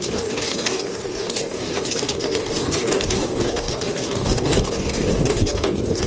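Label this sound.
cart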